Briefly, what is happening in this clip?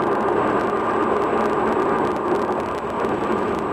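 Steady road noise inside a car cabin at highway speed: tyres on the pavement and the car's engine, with an even hum that holds without change.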